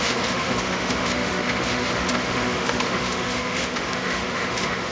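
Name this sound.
hum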